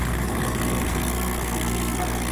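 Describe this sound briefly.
Mahindra Arjun 555 tractor's diesel engine running loud and steady under load as it pulls a tillage implement through dry, cloddy soil.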